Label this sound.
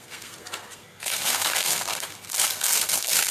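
plastic bag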